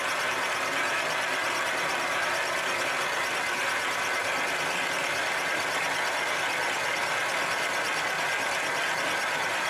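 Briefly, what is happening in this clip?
Small metal lathe running steadily.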